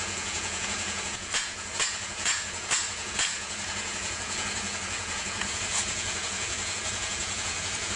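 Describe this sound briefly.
Sharp knocks of a wooden block struck against the pinion end of a car's rack-and-pinion steering rack to drive the pinion out.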